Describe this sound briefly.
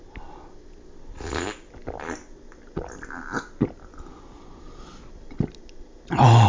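Close-miked crunchy chewing and biting of freshly made kimchi and gukbap.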